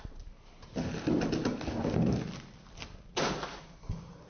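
Items being set down on a table: a sudden thump at the start, handling and rustling noise, and a second sharp knock about three seconds in.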